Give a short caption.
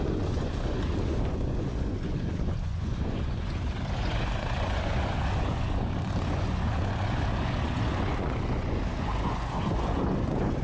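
Zenith CH-200 light aircraft's piston engine and propeller running steadily at low power as the plane taxis on skis.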